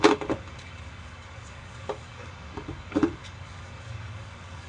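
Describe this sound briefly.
A knife blade cutting and crumbling a dry, powdery chalk-like block.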